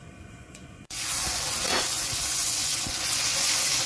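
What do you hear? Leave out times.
A puri deep-frying in hot oil.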